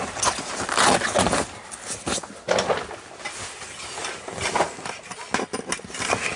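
Metal tent poles knocking and rattling as they are pushed into the clips along a camper trailer tent's roof frame. The knocks come irregularly, and the loudest are about half a second in.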